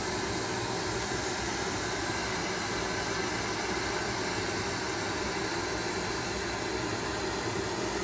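Steady, even background noise of air moving from a running room appliance.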